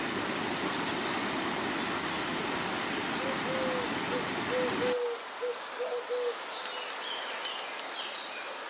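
Shallow rocky stream rushing over stones, which cuts off abruptly about five seconds in. From about three seconds in, a bird gives a run of short, low hooting notes, and faint high bird chirps follow once the water stops.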